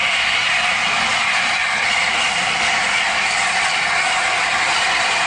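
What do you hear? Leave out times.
LNER A4 Pacific steam locomotive 60007 Sir Nigel Gresley moving slowly, with a loud, steady hiss of steam blowing from its open cylinder drain cocks.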